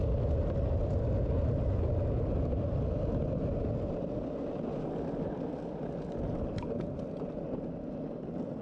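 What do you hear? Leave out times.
Skateboard wheels rolling on rough asphalt, a steady loud roar, with wind on the microphone.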